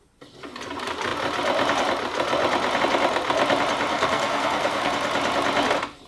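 Elna electric sewing machine stitching binding onto a quilt: it starts about half a second in, picks up speed over the next second, runs at a steady rapid stitch, then stops about six seconds in.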